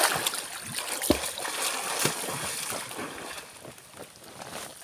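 Water splashing and sloshing as a man lunges into river water and dives under, busiest in the first three seconds and dying away after that.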